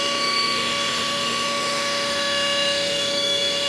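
DATRON high-speed CNC milling spindle cutting aluminium with a small end mill: a steady whine of several high tones over the hiss of the cut.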